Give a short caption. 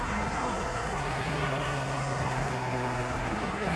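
Wood-Mizer LT35 portable bandsaw mill running steadily as the saw head makes an edging pass along a cherry board.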